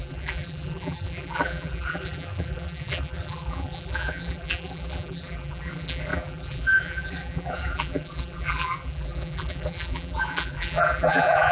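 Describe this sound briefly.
Scattered light clicks and cracks of cooked crab shells being picked apart by hand, with faint bird chirps.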